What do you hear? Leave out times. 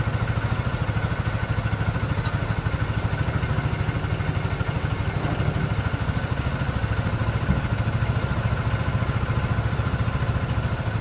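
Compact front-loader tractor's engine idling steadily.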